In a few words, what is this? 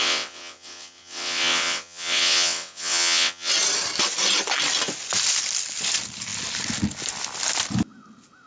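saw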